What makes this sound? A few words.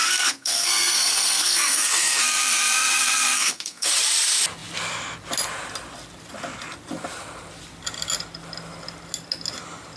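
drill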